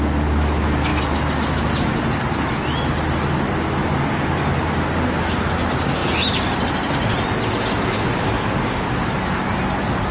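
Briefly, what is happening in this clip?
Motor vehicle engine running over a steady noise.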